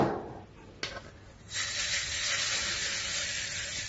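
Small round AB resin diamond-painting drills sliding and rattling in a plastic drill-sorting tray as it is shaken, a steady hiss that starts a little under two seconds in. A brief sound and a click come before it.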